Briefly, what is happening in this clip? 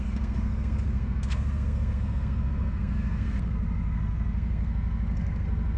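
Harley-Davidson Road Glide Special's V-twin engine running under way at a steady pace.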